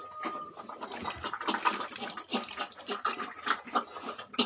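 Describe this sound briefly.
A pig eating at a wooden trough, with a steady run of wet chomping and slurping clicks. Wet mash is tipped from a bowl into the trough in splashing pours.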